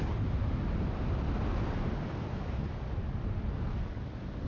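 Loud, steady rush of wind over the camera microphone during wingsuit freefall.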